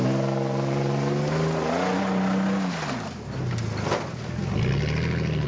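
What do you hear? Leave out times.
GMC pickup truck's engine revving hard as it drives through a mud hole.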